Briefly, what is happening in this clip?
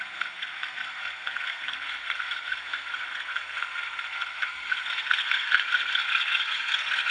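Sound-decoder diesel engine sound from HO-scale model locomotives, played through their small onboard speakers as they run on the track.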